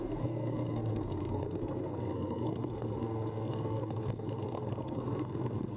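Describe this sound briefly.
Adventure motorcycle engine running steadily while riding a gravel road, under heavy wind and road noise. The engine note shifts up and down a few times as the throttle changes.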